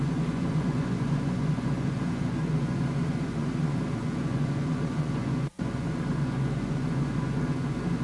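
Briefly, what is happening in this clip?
A steady low hum made of several held tones.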